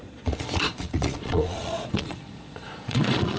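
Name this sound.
hatch latch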